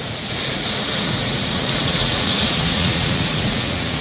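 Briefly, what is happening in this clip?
Sea surf.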